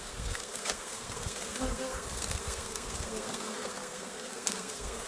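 Honeybee colony buzzing as a steady hum over the open hive, with a few faint clicks.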